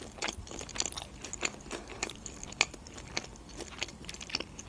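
A person chewing a mouthful of sushi roll: irregular soft crunches and wet mouth clicks.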